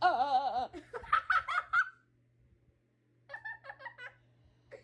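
Laughter in bursts: a loud, wavering drawn-out laugh, then quick laughing syllables, and after a short pause a boy's giggle about three and a half seconds in.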